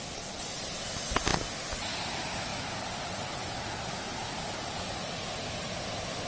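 Steady rushing of water from a waterfall and rocky rapids, with two brief knocks, one about a second in and one near the end.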